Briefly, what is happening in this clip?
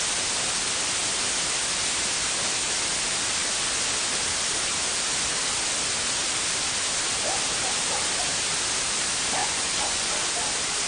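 Loud, steady static-like hiss, strongest in the high end.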